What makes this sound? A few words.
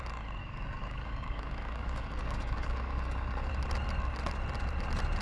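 motorcycle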